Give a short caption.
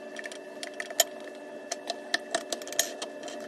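Irregular clicks and clinks of a fork and fingers on ceramic bowls and plates as eggplant pieces are dipped in beaten egg and dredged in flour, over a steady hum.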